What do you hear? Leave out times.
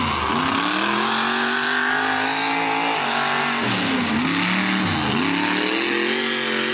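Lifted mud truck's engine revving hard.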